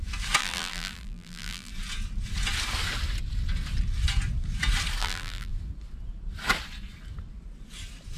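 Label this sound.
scythe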